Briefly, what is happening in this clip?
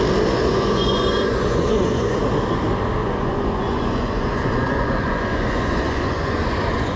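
Road traffic passing close by at a busy city junction: car engines and tyres.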